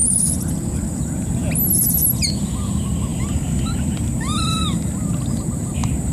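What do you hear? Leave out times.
Outdoor wetland ambience: a steady low rumble with many short chirping calls scattered through, some rising and falling with overtones, others thin and very high.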